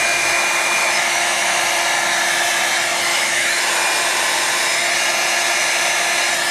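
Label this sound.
hair dryer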